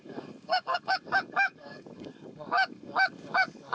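Canada geese honking: a single honk, then a quick run of about five honks a second in, then four more evenly spaced honks near the end, over a low background murmur.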